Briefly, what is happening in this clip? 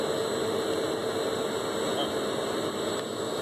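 Visco Jet VJ 350 tote agitator running steadily as it stirs oil into thick orange juice concentrate: a constant mechanical hum with one steady mid-pitched tone and a faint high whine above it.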